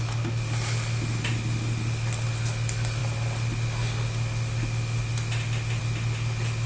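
A steady low mechanical hum with a thin, steady high-pitched whine above it and a few faint ticks; the hum swells briefly a little past the middle.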